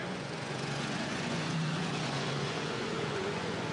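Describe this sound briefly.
Street traffic.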